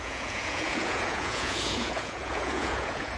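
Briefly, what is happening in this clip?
Small waves washing onto a sandy shore, a steady hiss of water, with wind rumbling on the microphone.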